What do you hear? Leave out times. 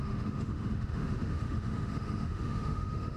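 Motorcycle at highway speed: the engine runs steadily under a heavy rush of wind and road noise on the helmet microphone.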